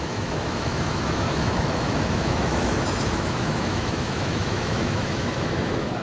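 Hot-air balloon burner firing: a steady, loud roar of rushing flame that cuts off shortly before the end.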